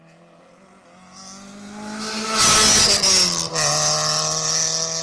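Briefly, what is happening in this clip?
Rally cars racing past one after another on a tarmac special stage, engines revving hard with the pitch rising and falling through the gears.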